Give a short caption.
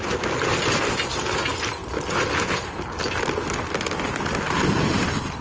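Charcoal pouring from a bag into a hanging metal fire bowl.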